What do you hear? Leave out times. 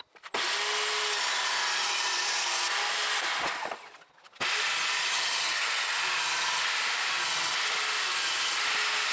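Benchtop table saw running and ripping wooden boards into strips, its motor note wavering as the wood is fed through.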